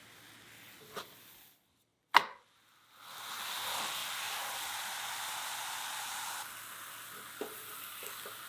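A single sharp knock about two seconds in, then a chocolate crepe sizzling in a nonstick frying pan after being turned: a steady hiss that drops to a quieter sizzle about two thirds of the way through, with a few small ticks and pops.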